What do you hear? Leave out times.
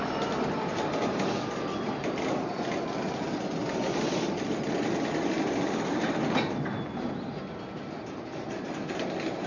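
A long train of freight hopper wagons rolling past on steel rails: a steady heavy rumble with wheel clatter and clicks over the track.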